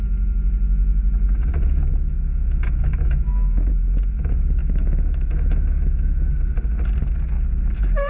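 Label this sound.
off-road vehicle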